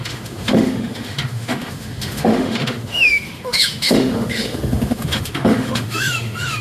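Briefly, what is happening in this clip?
Parakeets squawking and chirping in short rising-and-falling calls.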